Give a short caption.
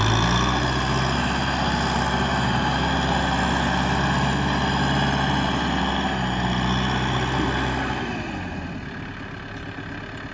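Kubota M6040SU tractor's diesel engine running.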